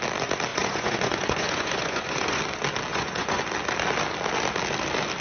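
String of firecrackers going off in a dense, continuous crackle.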